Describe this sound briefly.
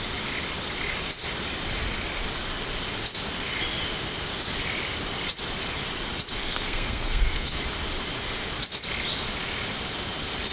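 Forest ambience: a steady high insect drone.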